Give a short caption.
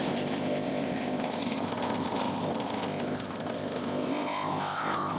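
A pack of mini bikes' small engines buzzing together as they ride in a group.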